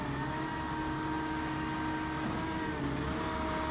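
Truck-mounted Schwing concrete pump's diesel engine running steadily with a steady whine, its pitch dipping slightly a couple of times.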